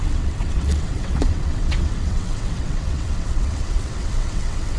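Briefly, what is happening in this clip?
Steady low rumble of a car's engine and its tyres on a wet road, heard from inside the cabin.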